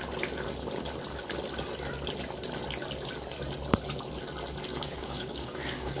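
Meat curry cooking in a large aluminium pot, freshly topped up with oil for frying: a faint, steady bubbling and sizzling, with a single sharp click about three and a half seconds in.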